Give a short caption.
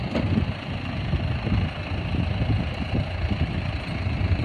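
Volvo side-loader garbage truck's diesel engine running slowly as the truck creeps past and pulls up.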